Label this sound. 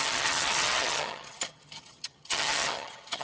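drill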